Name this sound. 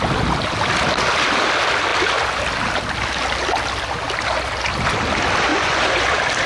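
wind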